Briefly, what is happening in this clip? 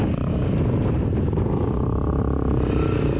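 Off-road dirt bike engine running under load while riding, heard close up, the engine note rising and falling with the throttle.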